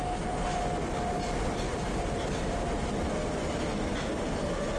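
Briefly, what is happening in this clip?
Interior running noise of a Tokyo Metro 02 series subway car with Toshiba IGBT-VVVF traction equipment: a steady rumble of wheels on rail, with a traction motor whine that slowly falls in pitch. A few faint clicks are also heard.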